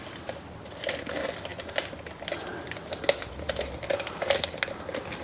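Irregular small clicks and plastic-bag crinkling as a stainless steel jug of plastic electrical connectors in a creamy bleach mixture is tipped into a zip-lock bag.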